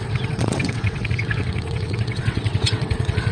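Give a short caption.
Motorcycle engine idling steadily with a rapid, even beat, with a few sharp clicks on top.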